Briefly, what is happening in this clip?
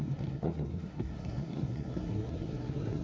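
A procession of large touring motorcycles passing one after another at low speed, their engines giving a steady deep rumble.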